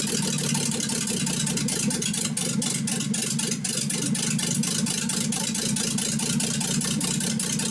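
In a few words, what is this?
car engine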